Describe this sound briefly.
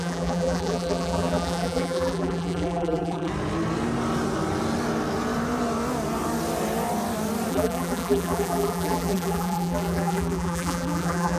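A field of USAC midget race cars running laps together, their four-cylinder engines a loud, continuous drone whose pitch rises and falls as the pack circles the track.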